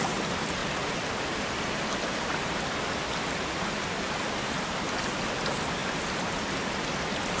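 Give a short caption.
Steady rush of a shallow river running over rocks. Two short sharp clicks sound over it.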